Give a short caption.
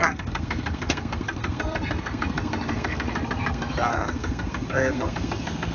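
Kubota ZT140 single-cylinder diesel engine on a two-wheel walking tractor idling steadily, with a rapid, even knock.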